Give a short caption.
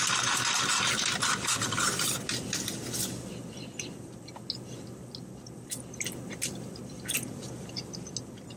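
Paper fast-food packaging rustling and scraping in several spells.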